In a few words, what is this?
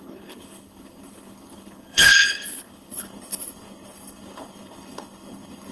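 dog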